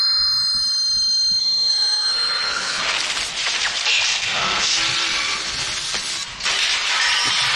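Film soundtrack of an action scene: a high ringing tone that fades over the first couple of seconds, then loud crashing and shattering with sharp impacts.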